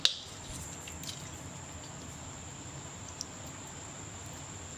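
A vinegar bottle handled over a bowl of chicken: a sharp click about a quarter second in, then a few faint ticks, over steady background hiss with a thin high-pitched whine.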